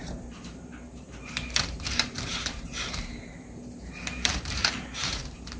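Lego Boost Rubik's Cube solver robot at work: irregular plastic clicks and clacks as its motor-driven arm and platform turn and flip the cube, over a faint steady hum.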